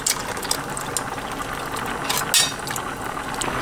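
Canned beans and their liquid pouring from a tin into a pot of simmering bean stew, over steady bubbling, with scattered small clicks and one sharp click about two and a half seconds in.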